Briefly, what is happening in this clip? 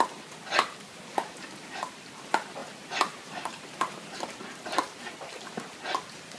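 Doberman's jaws snapping shut again and again as it bites at rain dripping from the roof edge.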